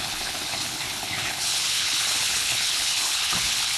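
Sugar syrup poured onto flour roasted in hot oil, hissing and sizzling with steam in the pan. The hiss grows louder a little under one and a half seconds in.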